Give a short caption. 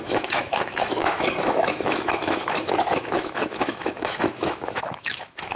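A person chewing food with the mouth closed, close to the microphone: a dense run of small clicks with a few brief pauses.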